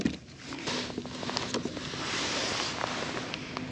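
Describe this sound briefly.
Close handling noise: crackling and rustling as a freshly caught tautog is held and lifted in gloved hands, with jacket sleeves brushing.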